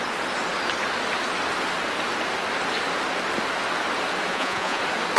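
Steady hiss of rain falling, with scattered faint drop ticks and two sharp clicks near the end.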